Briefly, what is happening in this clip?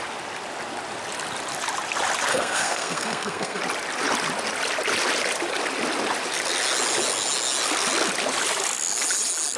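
Fast river current running over shallows.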